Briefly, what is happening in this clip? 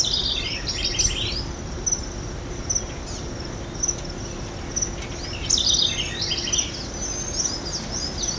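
High-pitched animal calls.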